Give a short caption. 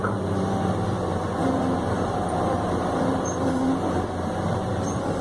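New Holland RG140B motor grader's diesel engine running steadily under load, heard from inside the cab, while the blade works through the earth. A fainter whine rides over the engine and shifts in pitch now and then.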